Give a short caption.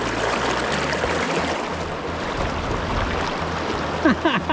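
Steady rushing of a river's flowing water.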